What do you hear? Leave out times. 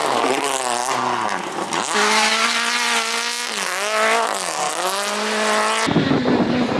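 Rally car engine revving hard on a gravel stage, its pitch sinking and climbing again several times as the driver lifts off and changes gear.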